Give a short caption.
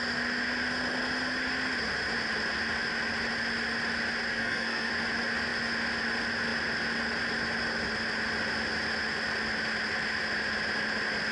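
Motorcycle ridden at road speed, heard from a helmet-mounted camera: a steady rush of wind and road noise over the engine note.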